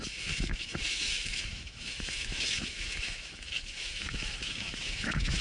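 Rustling and crackling of dry brush and brambles, with scattered twig-like clicks and a cluster of dull thumps about five seconds in.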